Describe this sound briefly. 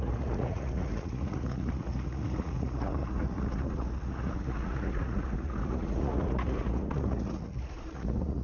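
Heavy wind buffeting the microphone of a camera on a mountain bike rolling fast downhill, with tyres crunching over loose gravel and scattered clicks and rattles from the bike.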